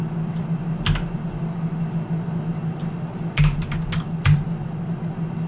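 Scattered clicks of a computer keyboard and mouse over a steady low hum, three of them louder than the rest. All sound stops abruptly shortly before the end.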